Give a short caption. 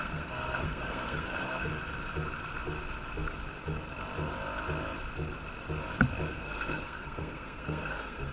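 Solo Mofa's small two-stroke engine running steadily under way, with a pulsing rhythm and a hiss of wind and tyres.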